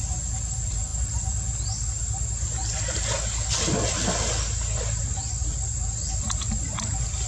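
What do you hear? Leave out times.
Outdoor ambience of insects.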